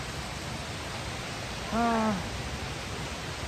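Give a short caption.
Steady rush of a waterfall pouring into its plunge pool.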